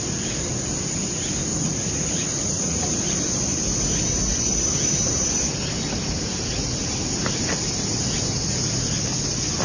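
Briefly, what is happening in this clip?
A chorus of cicadas singing, a steady high shrill that shifts in pitch several times as singers join in and drop out.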